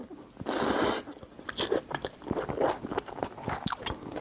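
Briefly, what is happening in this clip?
Close-miked wet chewing and crunching of napa cabbage kimchi and spicy instant ramyeon noodles.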